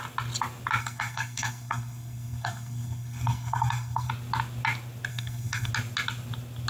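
Thin metal stirring stick clicking and tapping against a plastic cup as glue and shaving cream are stirred for slime. The light clicks are irregular, several a second.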